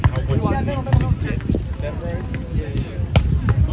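Volleyball being struck by hands and forearms during a rally: three sharp slaps of the ball, one just after the start, one about a second in, and the loudest near the end.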